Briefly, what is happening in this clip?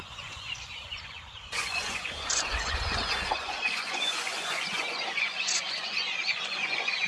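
Many small birds chirping and calling over one another in a busy, continuous chorus.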